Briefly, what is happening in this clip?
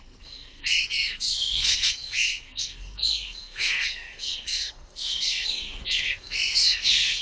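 Fledgling common starlings begging to be fed by their parents.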